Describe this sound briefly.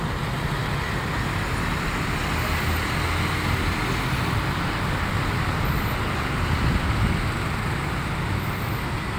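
Street traffic: a steady hum of small motorcycle and scooter engines and tyres, with the odd car and light pickup truck passing.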